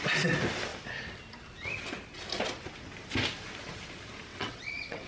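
Rustling of wheel packaging being pulled off and out of a cardboard box, with scattered handling clicks, a sharp knock about three seconds in, and a couple of brief squeaks.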